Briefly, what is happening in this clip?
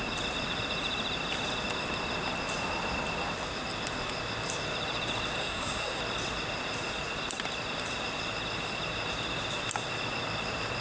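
Crickets and other night insects chirping steadily, with a wood campfire in a metal brazier giving a few sharp pops.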